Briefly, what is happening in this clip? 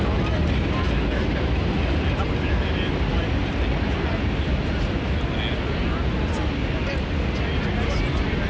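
Indistinct chatter of people talking outdoors over a steady low rumble of outdoor noise.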